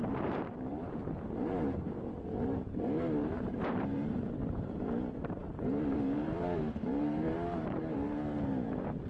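Enduro motorcycle engine revving up and down under throttle on a rocky climb, its pitch rising and falling again and again, with a few sharp knocks from the bike over rocks.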